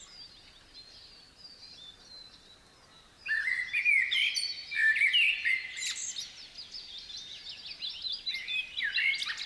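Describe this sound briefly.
Songbirds singing.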